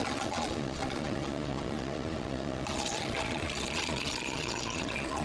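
Water poured from a glass measuring cup into a plastic cup holding jelly beans: a faint trickle starting about halfway through. There are a few light knocks of the cups being handled before it.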